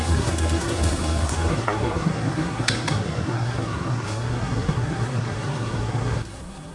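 Hot oil sizzling steadily in a deep fryer around breadcrumb-coated pieces being deep-fried, with a low hum that eases about one and a half seconds in and a few light metal clinks a little past the middle. The sizzling cuts off suddenly near the end.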